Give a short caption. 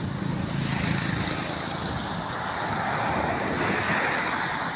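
Airbus A321neo jet engines on landing approach.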